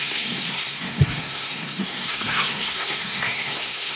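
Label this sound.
faucet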